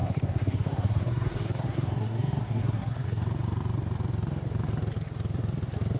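ATV engine running steadily with a fast, even putter.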